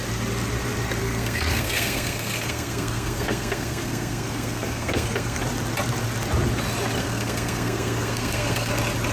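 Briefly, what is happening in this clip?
Lifted Jeep creeping down a dirt slope in four-wheel low, its engine a low steady hum that grows louder as it comes closer, with dirt and small stones crackling and popping under the tyres now and then.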